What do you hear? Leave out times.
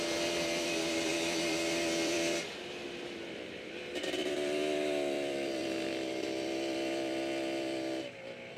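Quad (ATV) engine running under the rider, its pitch rising and falling as the throttle is opened and eased.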